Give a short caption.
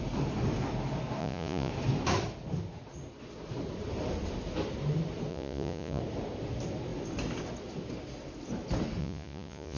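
Suburban electric train running, heard from inside the carriage.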